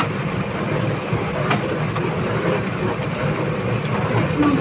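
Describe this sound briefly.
Chicken stock bubbling in a steel pot as it is stirred with a metal spoon, a steady low rumble with a few light clicks of the spoon against the pot.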